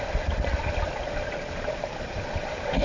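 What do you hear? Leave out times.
Underwater pool sound through a submerged camera: a muffled wash of water with a couple of sharp clicks.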